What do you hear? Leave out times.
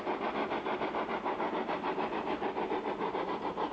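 Railway locomotive running, a steady fast pulsing that keeps an even pace throughout.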